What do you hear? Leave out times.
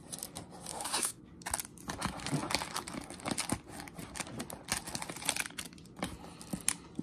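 Foil-wrapped trading card packs and a cardboard box being handled: irregular crinkling and rustling of the pack wrappers with small clicks and scrapes of cardboard.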